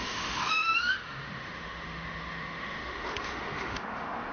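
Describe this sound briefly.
Standing DB E 40 electric locomotive humming steadily.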